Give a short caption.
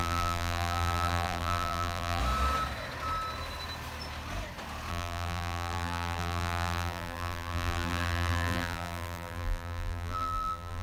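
Bucher side-loader garbage truck running, its diesel engine heavy and steady.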